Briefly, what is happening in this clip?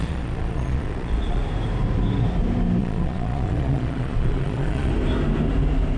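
Busy city road traffic: a steady rumble of vehicle engines close by.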